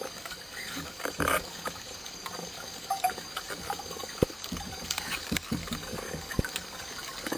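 Underwater sound of a speared fish being handled on a speargun shaft: a steady wash of water with scattered small clicks and pops, and two sharp knocks, one about halfway through and one near the end.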